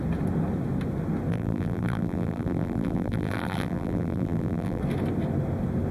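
Steady low room rumble, with faint small clicks and one brief rustle about three seconds in from hands handling thin wires on the plastic model part.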